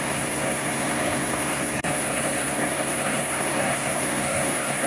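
Fire engine's engine running steadily, an even mechanical noise with a faint steady tone. There is a brief dropout a little over one and a half seconds in.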